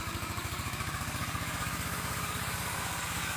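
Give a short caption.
Two-wheel walk-behind tractor converted into a land-clearing mower, its engine running steadily under load while it mows undergrowth.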